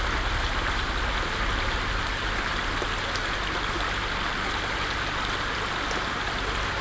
At a street bridge at a stream that flows through the village. The sound of the floating low water, birds and some traffic passing the bridge.
Kautenbach, Brücke, Fluss
An einer Brücke beim Fluss, der durch das Dorf fließt. Das Geräusch von fließendem flachen Wasser, Vögel und etwas Verkehr auf der Brücke.
Kautenbach, pont, ruisseau
Sur un pont routier au-dessus d’un ruisseau qui coule à travers le village. Le son du courant, des oiseaux et le trafic qui traverse le pont.
Project - Klangraum Our - topographic field recordings, sound objects and social ambiences
Luxembourg